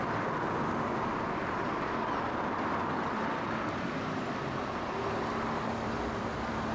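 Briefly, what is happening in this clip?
Road traffic: a steady wash of passing vehicles' engine and tyre noise.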